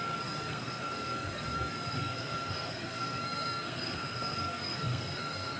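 Steady machine drone with a constant high-pitched whine over it, unchanging throughout.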